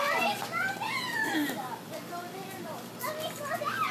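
Children's voices: talk and calls from children at play, with no other distinct sound standing out.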